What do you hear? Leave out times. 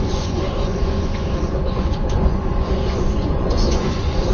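Passenger train running at speed, heard from inside the carriage: a steady low rumble with a faint, even tone above it.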